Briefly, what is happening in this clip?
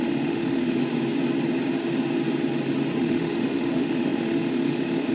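Sliced ham frying in a stainless steel pan on an electric stovetop: a steady sizzle over a low, even hum.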